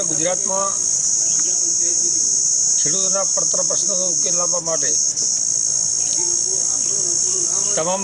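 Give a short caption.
A loud, steady high-pitched insect chorus drones without a break, while a man speaks in short stretches underneath.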